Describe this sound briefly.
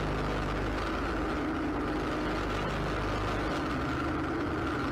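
Ariens riding lawn mower running steadily and loudly while mowing grass, its engine and cutting deck heard close up from a mount on the deck.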